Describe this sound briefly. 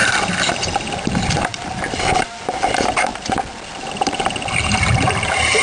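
Underwater handling noise from a camera in its housing as it moves among submerged branches.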